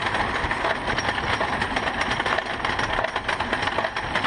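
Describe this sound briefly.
Wooden roller coaster train being pulled up the chain lift hill: a steady, dense clatter of the lift chain and the anti-rollback ratchet clicking under the cars.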